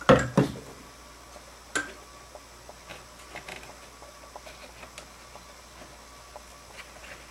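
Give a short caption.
Hand work at a wooden wing-rib jig on a workbench.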